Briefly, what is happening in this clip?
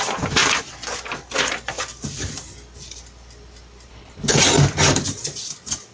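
Sheets of coloring-book paper rustling as they are handled and shuffled.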